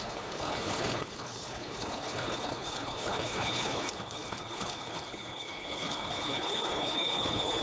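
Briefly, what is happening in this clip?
High-speed automatic round-bottle labeling machine and bottle feeder running: the conveyor carries small plastic bottles through the labeling belt with a continuous dense rattle of clicks as the bottles knock together.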